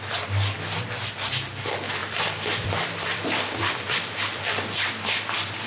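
Shaving brush working wet shaving-cream lather over a bearded face: a faint, quick run of soft brushing strokes, about four or five a second.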